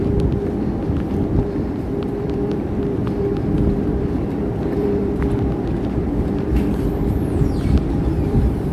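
Electric commuter train at a platform, its steady hum and rumble holding a constant low drone, with a few faint clicks and a brief falling whistle about seven seconds in.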